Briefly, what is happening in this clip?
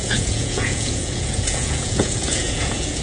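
Floured squirrel pieces frying in butter in a cast iron skillet: a steady sizzle with a few small clicks through it.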